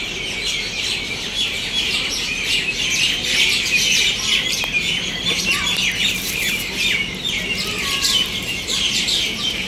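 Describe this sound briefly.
Many birds chirping at once: a continuous chatter of short, high chirps overlapping one another.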